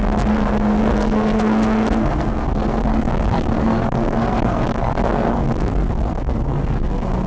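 Rally car engine running hard at high revs, heard loud from inside the stripped, roll-caged cabin, with road and tyre noise underneath. A few sharp clicks sound about a second in.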